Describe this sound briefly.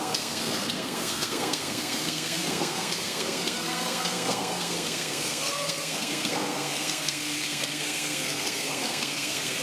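Holstein-Friesian heifers mooing in a milking parlour.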